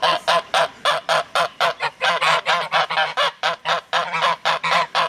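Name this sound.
goose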